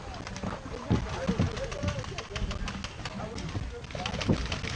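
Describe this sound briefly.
Paintball players moving up under fire: scattered sharp snaps of paintball markers and knocks of gear and footfalls.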